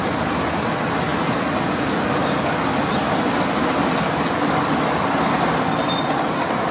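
Miniature live-steam locomotive No. 2, a Romulus-class well tank, running past steadily while hauling riding cars, its wheels rolling on the rails.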